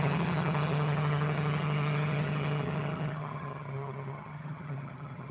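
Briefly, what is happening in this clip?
Scania 164L 580 Torpedo's V8 diesel engine pulling away, a low, steady drone that fades as the truck drives off.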